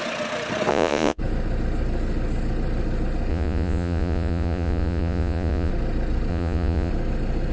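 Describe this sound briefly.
Wind buffets the microphone in uneven gusts while a Ford Ranger pickup crawls over a rough track.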